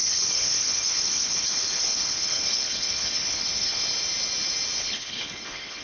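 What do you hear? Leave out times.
Metal lathe taking a turning pass on a 4140 steel bar with an insert tool: a steady hiss of the cut with a high, steady whine.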